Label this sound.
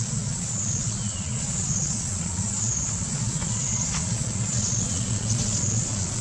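traffic rumble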